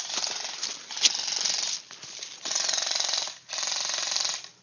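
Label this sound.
airsoft gun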